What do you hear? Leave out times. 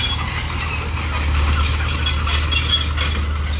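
Small crawler bulldozer's diesel engine running steadily.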